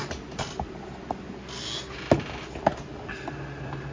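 A handful of light clicks and knocks from hands handling equipment at a laptop, the sharpest a little over two seconds in, with a brief low hum near the end.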